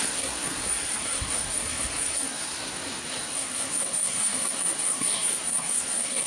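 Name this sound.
insect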